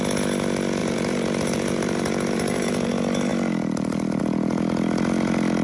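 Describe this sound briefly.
Two-stroke McCulloch chainsaw idling steadily while resting on a log, not cutting.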